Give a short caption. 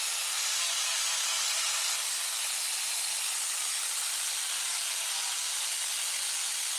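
Makita angle grinder with a sanding disc grinding and sanding a sonokeling (Indonesian rosewood) knife handle.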